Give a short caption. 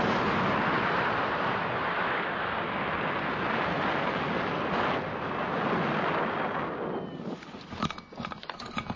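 Rushing wind buffeting the microphone of a camera mounted on a hang glider in flight, swelling and easing.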